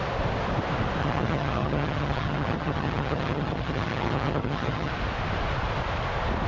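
Steady loud rush of water and air as an inflatable raft slides down an enclosed tube waterslide.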